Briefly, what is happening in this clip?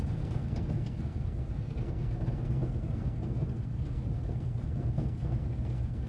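Renault 4's four-cylinder petrol engine running as the car drives along, heard from inside the cabin with road noise.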